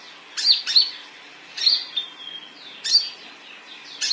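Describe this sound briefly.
Male konin (sunbird) calling.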